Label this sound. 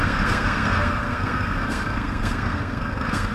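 motorcycle engine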